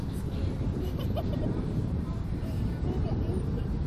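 Wind buffeting the microphone of a camera mounted on a moving Slingshot ride capsule: a steady low rumble, with faint voices over it.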